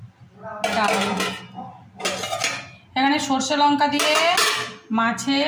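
Stainless steel bowls and lids clattering and scraping against one another on a stone counter as they are moved and uncovered. The sound comes in several bursts with a ringing metallic tone, the longest from about three to five seconds in.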